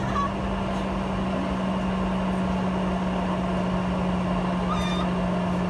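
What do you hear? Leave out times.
Steady cabin noise of a Boeing 717-200 airliner on the ground.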